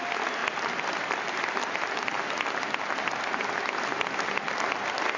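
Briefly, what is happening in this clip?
Large stadium crowd applauding steadily, a dense wash of many hands clapping.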